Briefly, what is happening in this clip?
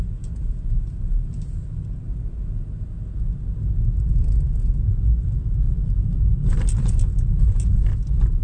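Car cabin noise while driving.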